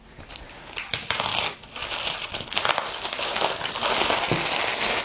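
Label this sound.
packaging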